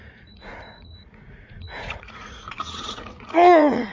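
A handheld trolling-motor remote beeping as its buttons are pressed, a long beep and then a short one, among clicks and rattles. Near the end a man lets out one loud falling cry.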